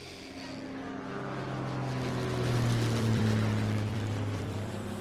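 Propeller airplane engine running steadily as it flies past. It swells to its loudest about three seconds in, then fades.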